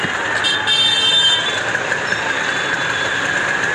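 Busy street traffic noise, steady throughout, with a high-pitched vehicle horn sounding for about a second shortly after the start.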